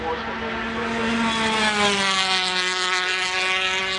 Castle Donington, UK - British Motorcycle Grand Prix 2003 ... 125 ...
125cc motorcycle warm up ... Starkeys ... Donington Park ... warm up and associated noise ...
Derby, UK, 13 July